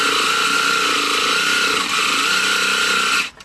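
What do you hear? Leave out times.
Small electric jigsaw cutting into a pumpkin, its motor running steadily with a whine that wavers slightly under load.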